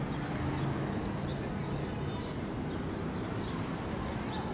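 City street traffic noise: a steady rumble of running engines, with a car passing and short high bird chirps now and then.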